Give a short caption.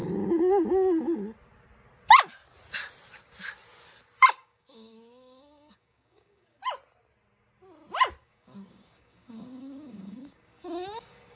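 Poodle growling and whining to get attention.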